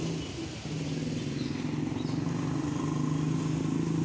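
A steady engine-like motor hum, with a low, even drone.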